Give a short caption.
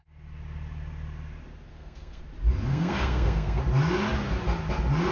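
Turbocharged straight-six of a BMW M2 with a valved catback exhaust and catless downpipes, revved in a series of quick blips.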